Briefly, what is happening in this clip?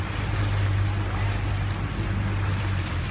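Boat engine running steadily with a low drone, over the rush of water and wind.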